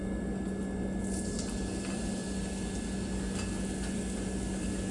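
Chopped garlic going into a frying pan of warm vegetable oil, scraped in from a glass bowl with a silicone spatula and starting to sizzle faintly about a second in, over a steady low hum.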